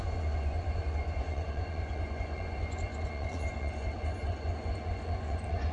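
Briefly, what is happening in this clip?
Norfolk Southern diesel freight locomotives with a double-stack container train, giving a heavy, steady low rumble as the consist draws away.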